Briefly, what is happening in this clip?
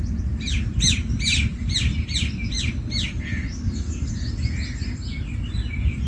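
Small birds chirping and calling on and off.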